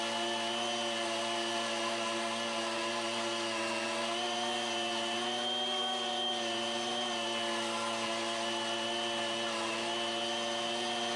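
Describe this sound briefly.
Lawn mower engine running steadily while cutting grass.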